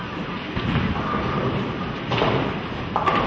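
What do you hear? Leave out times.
Bowling centre during competition.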